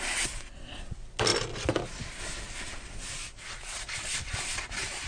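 A long white fiberglass antenna rubs and scrapes as it is slid out of a cardboard mailing tube, with a pair of sharp knocks about one and a half seconds in. The rustling dies down near the end.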